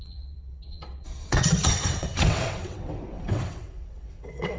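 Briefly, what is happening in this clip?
Diced onion sizzling in a stainless-steel saucepan, with a wooden spoon scraping and knocking against the pan as it is stirred.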